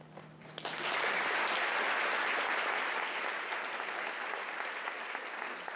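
Audience applauding. The clapping starts about half a second in, is at its fullest soon after, then slowly thins out.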